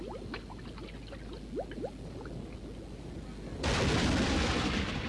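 Crude oil bubbling and gurgling at a ground seep, many short rising blips. About three and a half seconds in, a sudden loud rushing noise takes over.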